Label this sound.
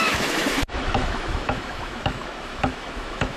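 hatchet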